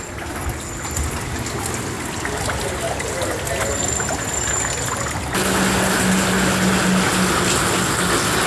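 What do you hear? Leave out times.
Heavy rain and flowing water.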